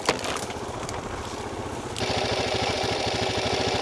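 Enduro motorcycle engine running, with a few sharp cracks right at the start. About two seconds in, a steady hiss joins the engine and holds.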